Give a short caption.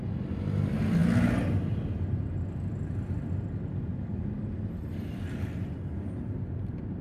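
Steady low engine and tyre rumble heard inside a Mercedes-Benz car driving slowly along a city street.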